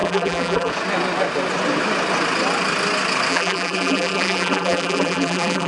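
Steady street noise with a vehicle engine idling and faint voices, starting abruptly just after the start.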